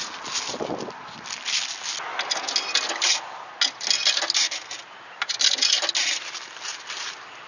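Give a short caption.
Irregular clicks, knocks and clatter of hands handling a hose and a self-serve water vending machine.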